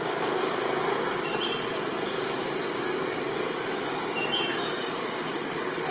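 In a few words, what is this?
bird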